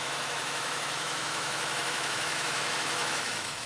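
Mercedes-Benz W116 280S's twin-cam, carburetted straight-six idling steadily with the bonnet open, an even hum under a hiss; the engine runs as it should, its carburettor overhauled. The sound dies down near the end.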